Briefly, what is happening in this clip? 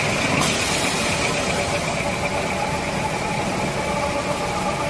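Toilet paper and kitchen towel converting machinery running.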